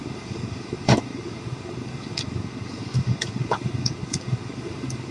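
Sharp clicks and taps of hands striking each other while signing: a loud one right at the start and another about half a second in, then scattered softer ticks, over a low room hum.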